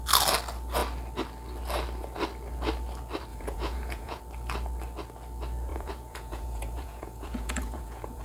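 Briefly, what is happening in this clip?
Close-miked chewing of naan dipped in mutton curry, with scattered crisp crunches.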